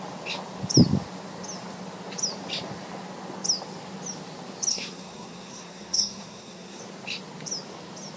LA, USA - CicadaBirdDay
We spotted a white ibis and parked on Rookery Road for a couple of minutes. I recorded two moments on my cell phone during this time outside.
Breaux Bridge, LA, USA